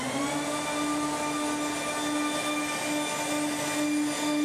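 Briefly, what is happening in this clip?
Holz-Her Spirit 1416 edgebander's motors starting up.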